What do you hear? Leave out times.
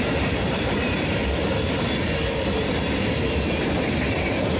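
Freight cars of a long mixed manifest train, tank cars and open-top cars, rolling past at speed: a loud, steady rumble with wheel clatter over the rails.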